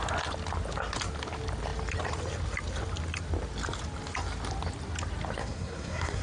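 Someone eating: irregular crunchy, wet clicks of biting and chewing food, a few a second, over a steady low hum.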